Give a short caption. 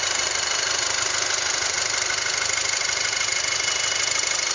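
The Golf R's turbocharged 2.0-litre TSI four-cylinder engine idling steadily, heard with the hood open.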